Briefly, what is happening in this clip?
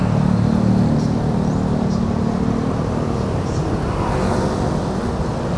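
Road traffic on a busy city street.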